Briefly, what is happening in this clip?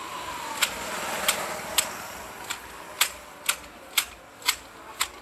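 Hand hedge shears cutting through a hedge.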